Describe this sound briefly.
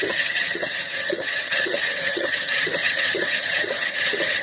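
Motorised coil winding machine running steadily, winding copper wire onto the bobbin of a 300B valve-amplifier output transformer. It makes a steady whirring hiss with a regular light ticking, and a couple of small knocks along the way.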